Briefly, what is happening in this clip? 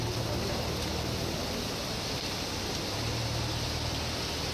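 Steady hiss of heavy thunderstorm rain pouring down and running over flooded pavement, with a low rumble that comes and goes underneath.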